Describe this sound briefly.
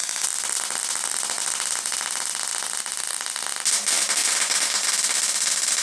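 Electric arc welding on 20×20 mm square steel tube: the arc's steady, dense crackle as joints of the frame are welded.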